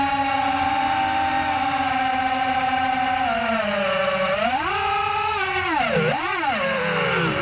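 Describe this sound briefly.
Brushless motors of a 5-inch FPV quad spinning three-blade props, heard from its onboard camera.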